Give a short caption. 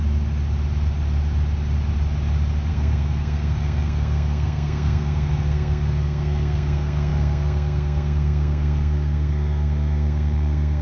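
Light aircraft's engine droning steadily, heard from inside the cabin.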